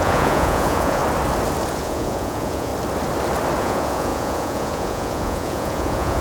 Spremberg, Germany - Wind through a young conifer tree
Small conifers have taken root around the edge of the mine precipice
24 August 2012, 14:14